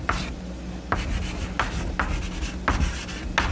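Chalk writing on a blackboard: about seven irregular sharp taps, with light scratching between them.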